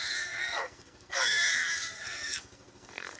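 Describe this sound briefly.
Feral pig squealing again and again while held by the catch dogs.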